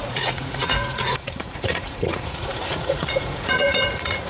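A spoon stirring and scraping saltfish cooking in a pot, with a sizzle underneath; several strokes knock against the pot and ring briefly, a quick cluster of them about four seconds in.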